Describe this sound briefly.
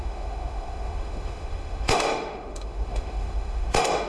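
Three shots from a Winchester SX3 semi-automatic shotgun.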